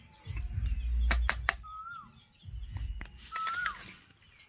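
Small birds chirping again and again, with a few longer whistled calls that fall in pitch. Two loud low rumbles on the microphone and a few sharp clicks break in among them.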